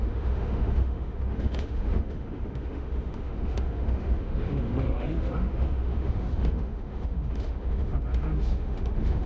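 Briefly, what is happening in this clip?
Suzuki Jimny heard from inside the cabin while driving slowly over a rough gravel track: a steady low engine and tyre rumble with frequent knocks and rattles as it rides over stones and bumps.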